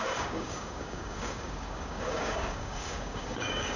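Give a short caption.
Water pouring from a samovar's tap into cut-glass tea glasses in two short runs.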